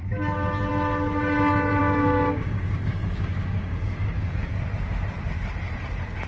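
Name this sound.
train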